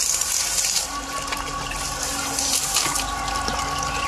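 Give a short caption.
Water gushing from the PVC outlet pipe of a running small electric water pump into a basin, splashing around a hand held at the pipe's mouth, with the pump motor's steady hum underneath.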